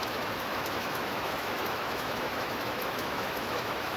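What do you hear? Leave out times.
Heavy typhoon rain falling steadily on a wet concrete yard and the thatched roof overhead.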